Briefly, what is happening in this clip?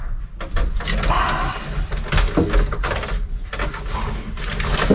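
Irregular clicks, taps and rustles of hands handling wires inside an electrical breaker panel and peeling numbered wire-marker labels from a booklet.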